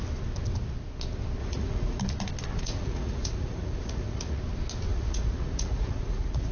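Typing on a computer keyboard: irregular key clicks, with a quick cluster about two seconds in, over a low steady room rumble.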